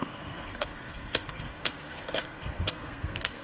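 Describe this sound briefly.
German Shepherd chewing a Chewber chew toy.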